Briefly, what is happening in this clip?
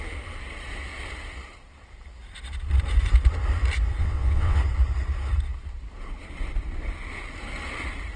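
Wind rumbling on a helmet camera's microphone during a downhill run on snow, swelling and fading in long gusts, with a steady hiss of edges sliding over snow.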